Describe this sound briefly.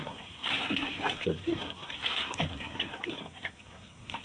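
Sea water sloshing and splashing against the hull of a small outrigger boat, with scattered knocks and bumps from the boat.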